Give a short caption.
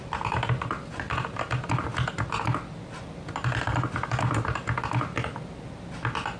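Slow typing on a GK61X 60% mechanical keyboard with lubed and filmed Gateron Red Ink V2 linear switches, a stainless steel plate, a plastic case and DSA keycaps, set on a bare desk with no mat.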